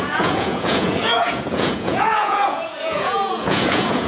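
Wrestlers hitting the ring canvas during a move: a few sharp thuds on the mat, the loudest near the end as both men go down.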